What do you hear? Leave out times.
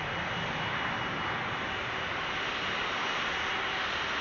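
Airbus A330-300 jet engines running at low taxi thrust.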